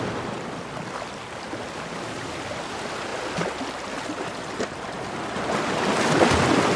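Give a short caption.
Ocean waves washing in.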